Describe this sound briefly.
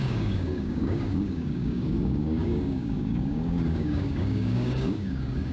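Suzuki RF600R motorcycle's inline-four engine heard from the rider's seat, revving up and down again and again at low road speed.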